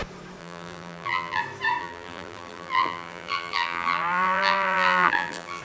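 A single long, low mooing call lasting a little over a second, about three and a half seconds in, rising and then falling at its ends. Short high chirps come and go throughout.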